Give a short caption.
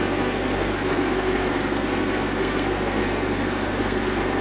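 An engine idling steadily.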